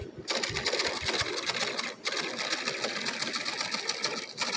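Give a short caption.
Servo motors and gears of a Sony Aibo ERS-7 robot dog whirring as it moves.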